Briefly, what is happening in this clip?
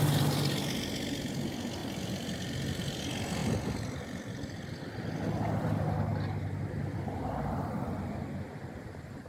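A motor vehicle passing.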